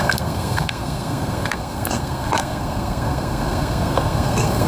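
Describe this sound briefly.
A handful of short, sharp clicks and taps over a steady low background rumble.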